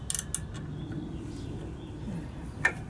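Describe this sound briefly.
Metal hand tools clicking and clinking on the clutch releasing-disc nut of a Harley-Davidson Panhead.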